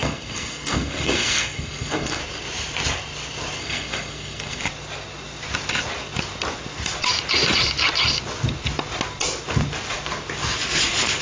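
Hands kneading soft yogurt-and-flour dough in a bowl: irregular squishing and patting. A few sharp knocks come about six and a half and nine seconds in.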